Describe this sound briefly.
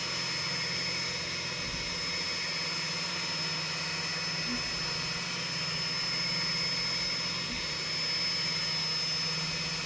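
Two Trees SK1 CoreXY 3D printer running a fast print at around 600 mm/s: a loud, steady machine noise from its stepper motors, with a constant high-pitched whine over a low hum.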